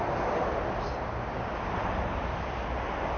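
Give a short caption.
Steady rush of road traffic from the freeway beside the station platform, an even noise with a low rumble under it.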